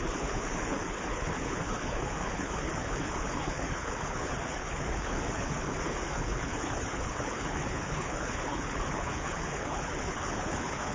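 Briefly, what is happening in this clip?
Steady rushing of creek water flowing over stones.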